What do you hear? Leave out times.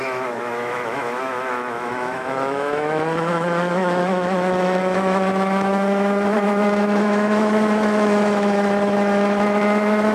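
Two-stroke racing kart engine at full throttle, heard from the driver's seat through a lap.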